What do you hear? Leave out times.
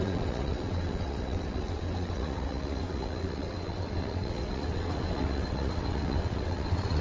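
Hastings diesel-electric multiple unit 1001 (Class 201) moving off and passing at low speed: diesel engine and wheel rumble that grows louder.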